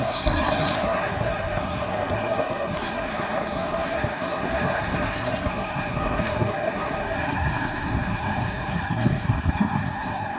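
A PESA Elf electric multiple unit pulling away, with wheel rumble and a steady electric whine from its traction drive. About seven seconds in, the whine jumps to a higher pitch. Short high bird trills come through three times.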